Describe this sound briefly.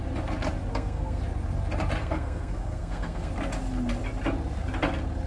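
Two mini excavators' diesel engines running steadily under load, with frequent metallic clanks and knocks from their buckets and arms as they dig and swing.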